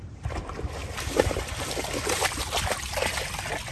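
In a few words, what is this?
water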